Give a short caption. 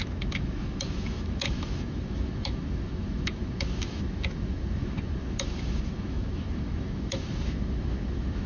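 Small slide switches and push buttons on a Nexys 4 DDR FPGA board being flipped and pressed by a finger.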